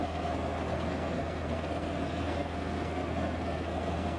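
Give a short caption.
Truck-mounted rice and corn mill running: a loud, steady drone of its engine and milling machinery, unchanging in pace.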